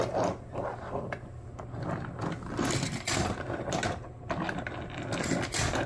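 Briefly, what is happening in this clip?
Die-cast metal toy cars being pushed across a tabletop and knocked together: irregular clicks, clacks and short scraping rolls of the wheels.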